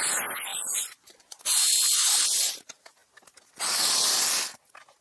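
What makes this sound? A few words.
hiss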